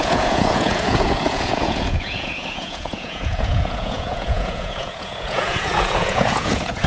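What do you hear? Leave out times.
Arrma Talion RC truggy tearing over loose volcanic gravel: its brushless motor whining.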